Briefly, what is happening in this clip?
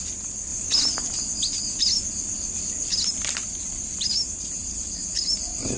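Night-time crickets trilling in a steady high ring.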